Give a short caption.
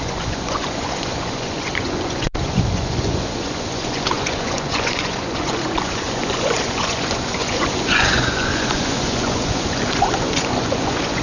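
Water sloshing and splashing in a shallow reservoir margin as a pike is held in the water by hand and released.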